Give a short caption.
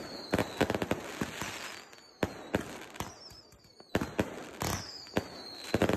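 Fireworks barrage: rapid, dense bangs of shells launching and bursting.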